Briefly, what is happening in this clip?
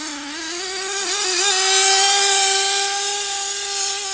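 HPI Trophy 3.5 RC car's small two-stroke nitro engine running at high revs on two high-speed passes. Each time the high-pitched whine grows loud.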